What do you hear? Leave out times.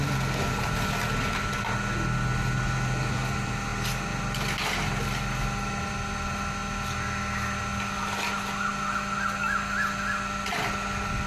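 Hydraulic waste baler's power pack humming steadily while plastic waste is loaded into its chamber, with about five sharp knocks and clatters from the loading.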